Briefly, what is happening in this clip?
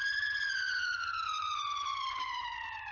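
A siren wailing.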